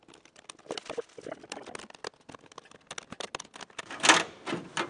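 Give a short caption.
Irregular clicking and ticking of hand work with a screwdriver on a sheet-metal exhaust vent hood mounted in corrugated plexiglass.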